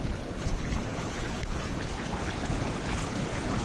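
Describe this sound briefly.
Shallow surf washing in over the sand, with wind buffeting the microphone; the wash grows gradually louder.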